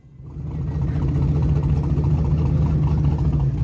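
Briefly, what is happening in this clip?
A modern Chevrolet Camaro drag car's engine idling as it rolls up to the line.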